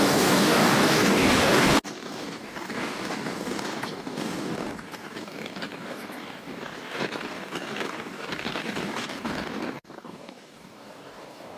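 Wind rushing over the microphone with road and engine noise from a moving motor scooter. It is very loud at first, then cuts abruptly to a quieter level about two seconds in, and again about nine and a half seconds in.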